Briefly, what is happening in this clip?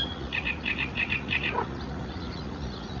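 Great reed warbler singing.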